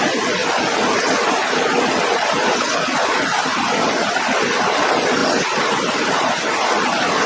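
Steady rushing hiss of a small canister gas backpacking stove burning under a pot of water as it heats toward a boil, blended with the rush of a river.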